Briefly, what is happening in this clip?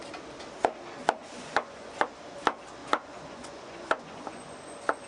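Knife chopping fresh fruit on a cutting board.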